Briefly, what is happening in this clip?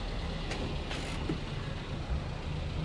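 Motor vehicle engine running steadily under a haze of road noise while moving along a street.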